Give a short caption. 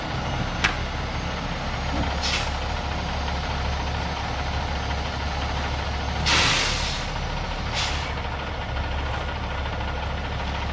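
Ready-mix concrete truck's diesel engine running steadily.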